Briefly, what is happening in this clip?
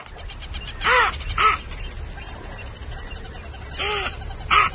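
A run of animal sounds with hard cuts.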